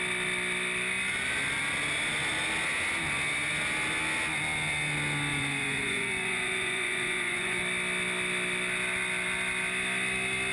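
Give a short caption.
Triumph Street Triple R's 675 cc inline-three engine at track pace, its revs climbing and falling again and again through gearshifts.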